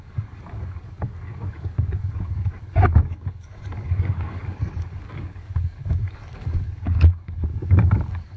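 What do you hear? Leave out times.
Choppy water splashing and slapping against a plastic sea kayak's hull, with wind buffeting the deck-mounted microphone as a low rumble and irregular sharp splashes and knocks.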